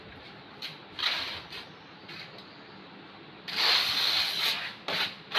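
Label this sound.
trowel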